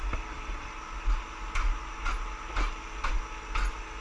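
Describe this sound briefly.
Metal clanks and knocks from three-point hitch parts being handled and taken off a compact tractor, over a steady mechanical hum.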